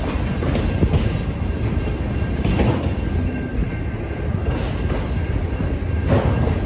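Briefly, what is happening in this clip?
Freight train of autorack cars rolling past close by: a steady rumble of steel wheels on rail.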